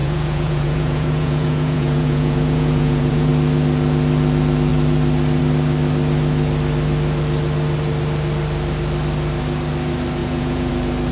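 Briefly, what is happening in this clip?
Steady electrical mains hum with hiss, a couple of its upper tones dropping out briefly now and then.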